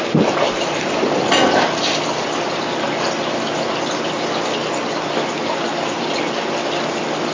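Steady rush of a running water tap. A single sharp thump comes just under half a second in, and a short rustle or clatter follows about a second later.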